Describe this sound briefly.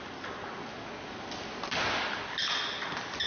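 Table tennis balls clicking against tables and bats, many light irregular taps.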